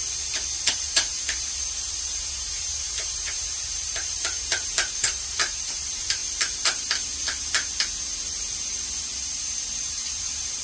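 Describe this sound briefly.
Steady hiss of compressed air leaking from the air hose and impact gun fittings, a sign of an air leak in the line.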